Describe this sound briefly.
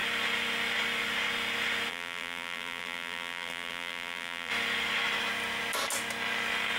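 Becker Monaco car radio switched on with a click.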